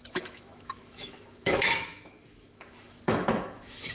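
Kitchenware clattering on a gas stove: an enamelled pot and a glass half-gallon mason jar being handled and set down, with a few light clicks, then two loud clanks with short ringing. Near the end the jar's metal lid scrapes as it is twisted.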